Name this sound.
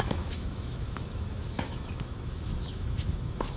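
tennis ball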